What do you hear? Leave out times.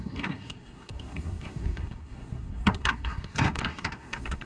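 Irregular knocks and clatter of a spinning rod and kayak paddle being handled against a plastic kayak.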